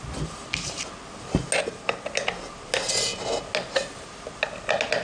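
Metal parts of an old Midgard articulated lamp being handled during reassembly: scattered light clicks and clinks, with a short scrape a little past the middle and a quick cluster of clicks near the end.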